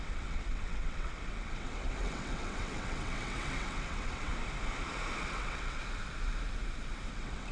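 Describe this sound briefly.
Rough ocean surf washing and churning in the foam around the angler, with wind rumbling on the microphone.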